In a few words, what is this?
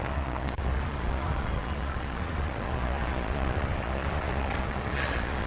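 spray can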